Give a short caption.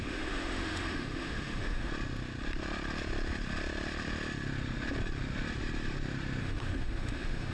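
Dirt bike engine running as the bike is ridden up a rutted dirt track, the throttle rising and falling.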